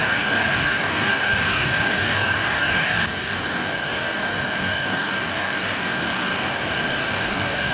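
3D printer's cooling fans running steadily, a hiss with a thin high whine, while the toolhead sits still and the nozzle heats up before a print. About three seconds in, the sound drops a little quieter.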